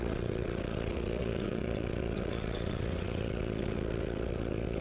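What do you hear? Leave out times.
Realtree RT200 mini bike's single-cylinder engine, fitted with a stage 1 kit and a homemade exhaust, running while the bike is ridden.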